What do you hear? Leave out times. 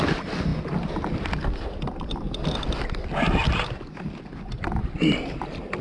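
A large spinning reel (Shimano Saragossa 10000) being cranked under heavy load as an angler fights a big yellowfin tuna from a kayak, over a steady rumble of water and wind.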